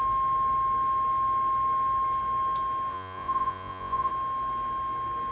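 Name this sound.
test tone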